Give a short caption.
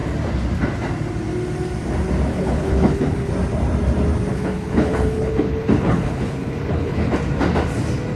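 Kintetsu 2610-series electric train accelerating away from a station, heard from inside the passenger car.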